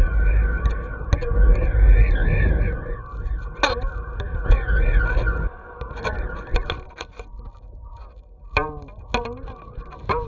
A Kite String in Golden Valley, Malvern, Worcestershire, UK - Flying a Kite
A mono recording made with a cheap contact mic atached to the kite string on a blustery day.
England, United Kingdom, 13 March 2021